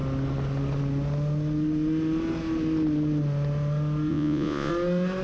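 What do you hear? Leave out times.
Volvo drift car's engine heard from inside the cabin, revving hard and easing off over and over as it is driven around the track. Its pitch climbs, drops away sharply several times, and climbs again.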